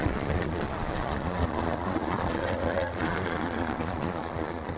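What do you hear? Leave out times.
Miniature railway train hauled by two double-headed Bagnall model steam locomotives, heard from a riding car as it runs along the track.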